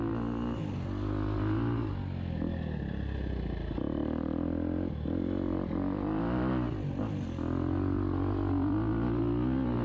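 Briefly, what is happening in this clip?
Dirt bike engine heard from on the bike while riding a dirt trail, its pitch rising and falling again and again with throttle and gear changes.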